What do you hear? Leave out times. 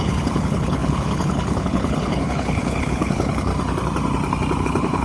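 A bulldozer's diesel engine running steadily, with motorcycles passing by.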